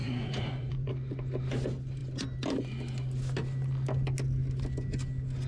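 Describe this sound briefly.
A steady low hum with scattered small clicks and clinks.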